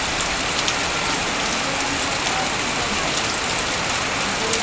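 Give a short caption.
Heavy rain pouring down on corrugated metal sheeting and leaves, with water running off a roof edge. It makes a steady, dense hiss with scattered sharp drop ticks.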